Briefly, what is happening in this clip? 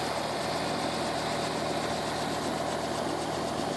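Robinson R44 helicopter at ground idle: its six-cylinder Lycoming piston engine and turning main rotor running steadily, with a constant low hum.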